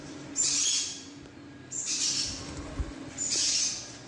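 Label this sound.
parrot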